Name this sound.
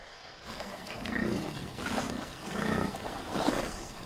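animal growl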